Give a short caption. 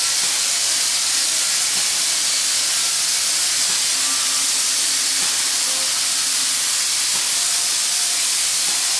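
Robotic spray-up gun spraying resin and chopped glass fibre, giving a loud, steady hiss.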